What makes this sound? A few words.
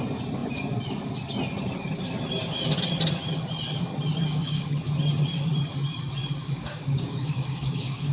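birds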